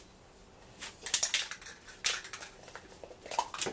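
Aerosol spray paint can being shaken, its mixing ball rattling in quick clicks that start about a second in.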